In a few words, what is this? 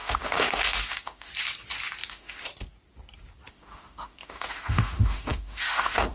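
paper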